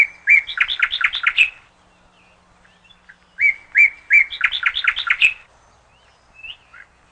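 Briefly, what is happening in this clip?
A small bird singing: three runs of quick, high chirps.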